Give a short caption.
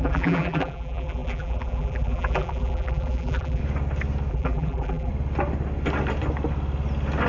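Engine of a cherry picker (MEWP) running steadily.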